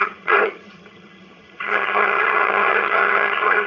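Ham radio transceiver's speaker receiving a 10-meter repeater: a short clip of a distant voice, a second of near quiet, then static comes in abruptly about two seconds in as another station keys up, with a weak voice under the hiss.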